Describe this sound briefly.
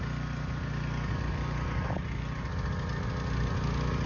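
Troy-Bilt pressure washer's small gas engine running steadily just after starting.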